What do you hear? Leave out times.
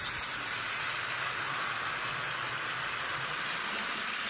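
Steam hissing from a hot cooking pot as its lid is lifted.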